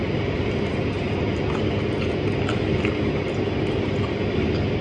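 A steady mechanical hum, with a few faint mouth clicks from chewing a mouthful of garlic bread.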